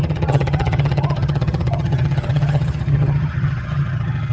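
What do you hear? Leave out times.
ATV engine running steadily with a fast, low throb and no revving.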